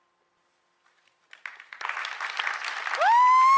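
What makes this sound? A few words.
audience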